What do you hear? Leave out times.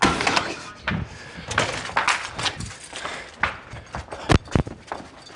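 Irregular clicks, knocks and light rattles of things being handled and someone moving about, with no steady sound underneath.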